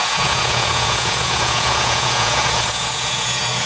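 Electric circular saw running at a steady whine as its blade cuts through a sheet of OSB board.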